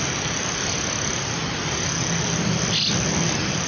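Insects, cricket-like, trilling in a steady high-pitched drone, with one short, sharp high sound about three seconds in.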